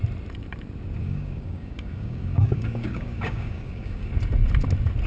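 Jeep Wrangler JK crawling over a rocky ledge at low speed: a low engine rumble with rocks knocking and crunching under the tyres, the sharpest knock about two seconds in, and the engine pulling harder near the end.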